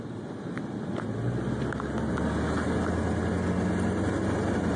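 Tow truck engine running and pulling as the truck reverses, its low hum building about a second in and then holding steady. A few faint light clicks in the first three seconds.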